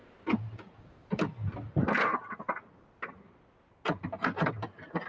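Metal rod clicking, knocking and scraping against the latch linkage inside a car door as it is worked to pull up a sticking door latch mechanism. A few separate clicks, a brief scrape about two seconds in, then a quick run of light clicks and taps near the end.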